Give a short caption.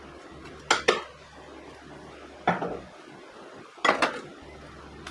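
Glass sauce bottles clinking and knocking as they are taken out of a fridge and set down: about seven short, sharp clinks at irregular intervals.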